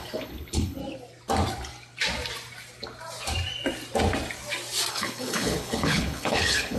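Running tap water splashing onto a cutting board while a barred knifejaw (rock bream) is gutted and rinsed, the knife scraping, with several sharp knocks of the knife and fish against the board.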